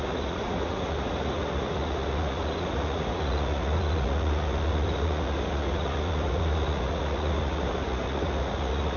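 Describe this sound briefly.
A low, distant engine drone over a steady hiss of outdoor noise.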